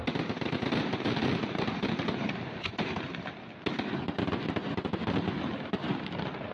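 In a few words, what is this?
fireworks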